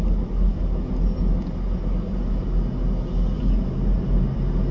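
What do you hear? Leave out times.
Steady low engine rumble of semi-trucks idling and moving slowly, heard from inside a vehicle, with a few light clicks.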